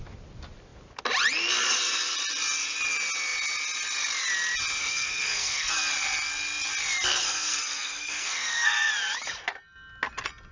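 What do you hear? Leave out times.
Cordless Craftsman circular saw crosscutting treated 2x6 lumber: two cuts.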